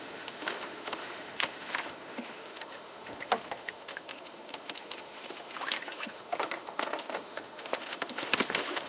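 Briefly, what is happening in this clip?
Water lapping and sloshing against a kayak hull, with irregular sharp clicks and knocks from rod, reel and gear handling as a fish is reeled in and taken aboard.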